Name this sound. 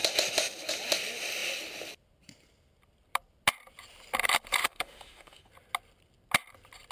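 leaves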